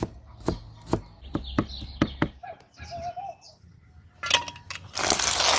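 A knife cuts through a tomato onto a wooden board in a handful of sharp taps. About two-thirds of the way through, water starts pouring into a metal bowl of sliced eggplant, a loud steady rush that is the loudest sound here.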